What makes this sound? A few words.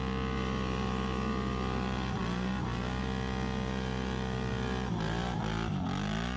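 ATV engine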